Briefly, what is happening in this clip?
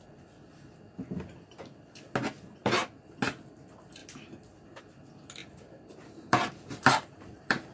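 Metal spoon tapping and scraping on wooden plates while eating, in scattered sharp clicks with quiet gaps between.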